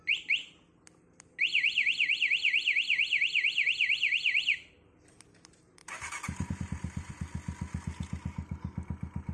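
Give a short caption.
Aftermarket motorcycle alarm on a Honda TMX 125 giving two short rising chirps.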